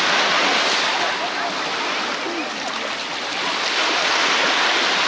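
Sea surf washing onto a beach, surging twice a few seconds apart, with faint voices in the background.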